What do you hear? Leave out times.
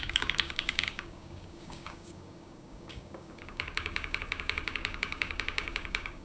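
Typing on an Eniigma Vertigo mechanical keyboard: gasket-mounted aluminum plate, lubed and filmed Frankenswitches (H1 bottom housings, Cherry top housings, Durock POM stems) and GMK keycaps.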